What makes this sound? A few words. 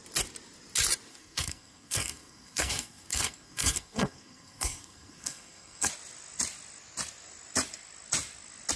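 knocking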